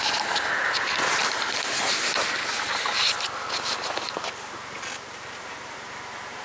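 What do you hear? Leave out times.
Chevrolet Sonic RS's turbocharged 1.4-litre four-cylinder engine under hard acceleration, heard inside the cabin.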